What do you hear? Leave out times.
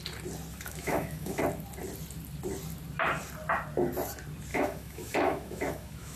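Yogurt going into hot fried masala in a metal kadhai and sizzling.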